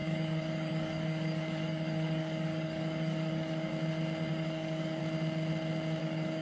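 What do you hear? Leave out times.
Sky Eye FPV glider's brushless electric motor and pusher propeller, heard from the onboard camera, humming at a steady pitch.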